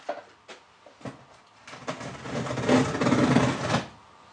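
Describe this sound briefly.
Cardboard shipping box being handled and opened by hand: irregular knocks, scrapes and rustling of cardboard and packaging.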